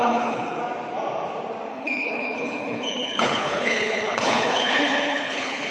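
Badminton rally in a large hall: rackets strike the shuttlecock three times, about a second apart, in the second half. Short high squeaks of court shoes on the mat come in between.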